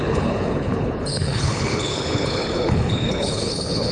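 A basketball being dribbled on a hardwood gym floor, with players' sneakers shuffling on the court. High squeaks start about a second in.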